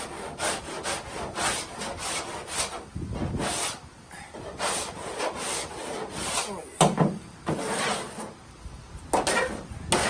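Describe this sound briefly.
Cheese-grater body file rasping half-set body filler on a truck's steel hood, quick back-and-forth scraping strokes that shave the filler level.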